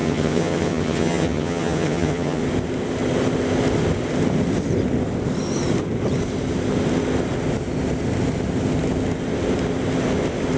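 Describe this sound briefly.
Motorcycle riding at a steady cruise on a wet road, its engine humming under a constant rush of wind and road noise over the microphone.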